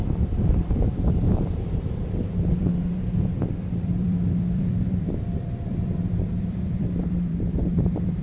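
Steady drone of boat engines under heavy wind buffeting on the microphone, with waves breaking and crashing.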